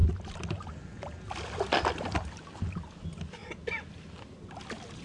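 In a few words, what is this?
fish splashing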